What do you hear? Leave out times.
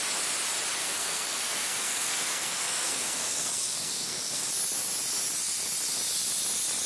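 Waterjet cutter's high-pressure jet starting a cut into a 135 mm thick aluminium-alloy block.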